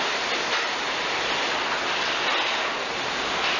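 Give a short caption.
New York City Subway train pulling out of an underground station.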